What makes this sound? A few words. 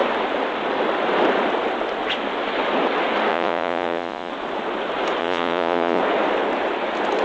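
ocean waves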